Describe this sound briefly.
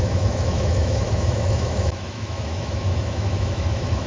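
Drops of thin besan (gram flour) batter sizzling steadily as they fry in hot vegetable oil, making mihidana.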